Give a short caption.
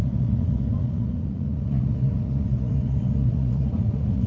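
Steady low rumble in the cabin of an Airbus A350-900 taxiing after landing: its Rolls-Royce Trent XWB engines are at idle, along with the cabin air. A faint thin whine sits over it.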